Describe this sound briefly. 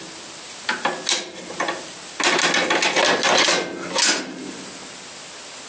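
Belt pulley shift lever and linkage on an Allis-Chalmers tractor being worked by hand, with the engine off.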